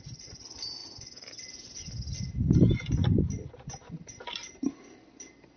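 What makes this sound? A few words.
rag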